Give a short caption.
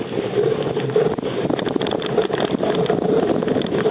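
Bicycle ride heard from a handlebar-mounted camera: a steady rushing rumble of tyres on the road, frame vibration and wind on the microphone, with small rattles and bumps.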